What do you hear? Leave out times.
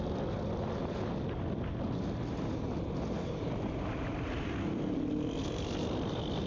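Engine of a small motor vehicle running on the move, with wind rushing over a helmet-mounted microphone.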